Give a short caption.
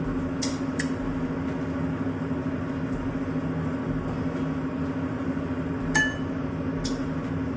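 A metal ladle clinking against a stainless-steel wok and a ceramic bowl as broth is ladled out.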